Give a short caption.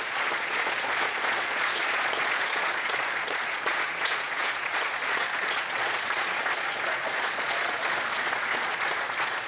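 Large audience applauding: dense, steady clapping that holds at an even level throughout.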